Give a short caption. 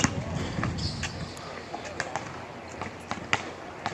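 Basketballs being dribbled on a hard outdoor court: many sharp bounces at an uneven rhythm, with more than one ball going at once.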